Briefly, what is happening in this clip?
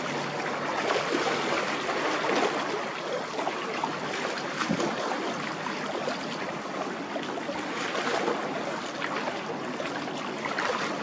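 Seawater lapping and splashing in a steady wash of noise.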